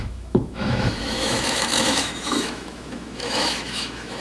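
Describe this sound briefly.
Bench chisel paring the edges of a mahogany board by hand: a run of scraping, slicing strokes across the wood as it rounds the corners over, with a sharp click now and then.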